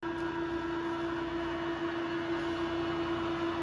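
22" x 72" LeBlond Regal Servo Shift engine lathe running with its empty chuck spinning: a steady hum with a constant whine from the headstock gearing.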